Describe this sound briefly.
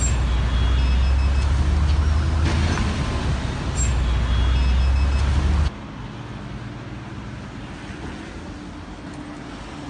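City bus running, heard from inside the moving bus, its engine loud and low.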